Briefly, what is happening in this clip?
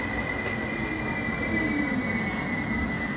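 Electric commuter train, an HSL Stadler FLIRT multiple unit, rolling along the platform and slowing to a stop.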